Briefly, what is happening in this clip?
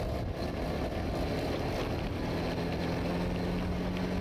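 Quad bike (ATV) engine running under way on a dirt track.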